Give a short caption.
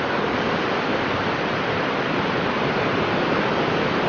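Sea surf: small waves breaking and washing onto a sandy beach in a continuous, steady rush with gentle swells, and no single crash standing out.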